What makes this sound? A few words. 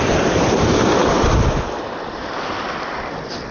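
sea waves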